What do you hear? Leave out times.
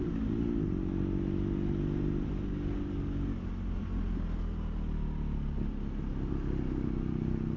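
BMW R nineT's 1170 cc boxer-twin engine running under way, heard from the bike. Its note climbs with the revs and drops back at each gear change or throttle lift, several times over.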